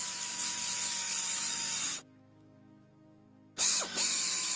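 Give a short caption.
Pneumatic ratchet wrench running down the cylinder-head bolts: two long runs of a steady whine over the air hiss, separated by a short pause. The pitch dips briefly now and then as the tool loads up on a bolt.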